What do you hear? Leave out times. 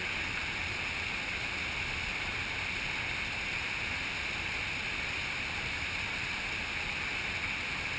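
Steady, faint rushing of flowing river water, even throughout with no distinct events.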